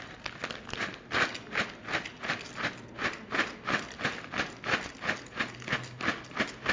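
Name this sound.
cereal packet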